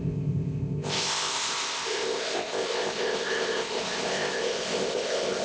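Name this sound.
jigsaw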